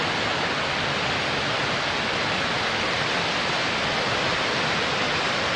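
Swollen, silt-laden alpine river running high after heavy rain: a steady, even rush of fast water.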